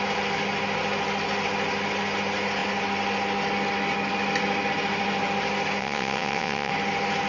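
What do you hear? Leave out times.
1942 Colchester Master 6-inch lathe running at a steady speed with a constant hum while the tool, hand-fed on the compound slide, takes a continuous cut along a Morse taper.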